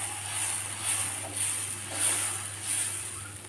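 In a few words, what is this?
dosa frying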